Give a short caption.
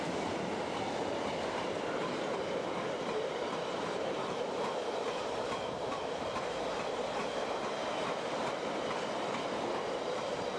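Freight train of loaded double-deck car-carrier wagons rolling past at close range, its wheels rumbling and rattling steadily on the rails.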